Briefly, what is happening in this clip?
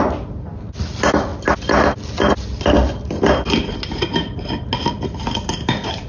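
Glass spice jars with steel lids being handled and set down on a wooden tabletop: a series of sharp clinks and knocks.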